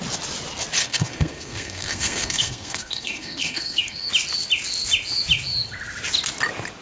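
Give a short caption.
Gloved hand scraping and rummaging through loose soil and a heap of corroded metal scrap, making rough rustling and scraping noises throughout. Over it a nightingale sings in short runs of quickly repeated high notes, several times.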